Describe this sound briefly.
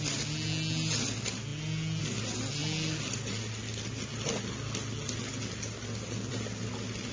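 Small engine running steadily over a low hum.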